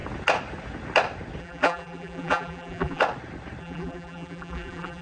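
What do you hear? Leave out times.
Hammer driving nails into wooden wall framing.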